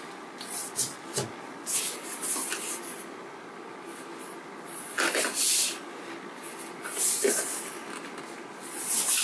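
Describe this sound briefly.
Close-up handling sounds of an unboxing.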